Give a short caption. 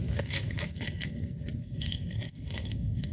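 Homemade paper pop-it fidget being pressed, its taped-on cones pushed in and out by fingers.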